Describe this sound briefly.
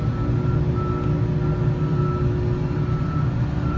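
Steady low drone of a mining power shovel's machinery, heard from inside its cab as it loads a haul truck.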